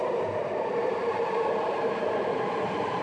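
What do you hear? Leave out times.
Sydney Metro Alstom Metropolis driverless train arriving out of the tunnel and running in close alongside. Its wheel and running noise carries several whining tones from the electric traction equipment, which fall slowly in pitch as the train brakes for the platform.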